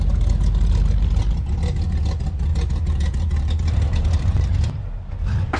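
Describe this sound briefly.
Classic car and hot rod engines rumbling at low speed as the cars roll past one after another, the engine note changing from car to car.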